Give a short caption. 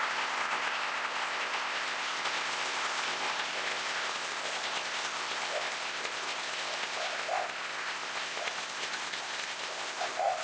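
Steady rain falling, an even hiss.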